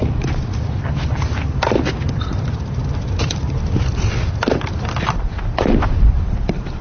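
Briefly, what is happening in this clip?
Softball drill.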